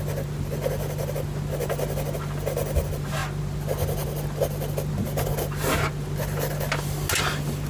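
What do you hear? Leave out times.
Pencil scratching across sketchbook paper in short and longer strokes, with a few sharper, louder strokes.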